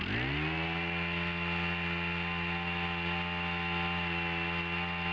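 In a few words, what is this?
brush cutter engine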